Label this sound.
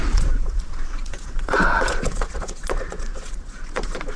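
landing net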